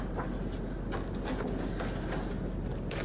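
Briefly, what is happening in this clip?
Light rustling and scattered clicks of handling, like paper and a book being moved, over a steady low hum.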